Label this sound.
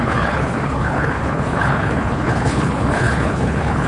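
bird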